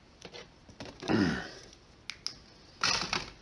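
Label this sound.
metal parts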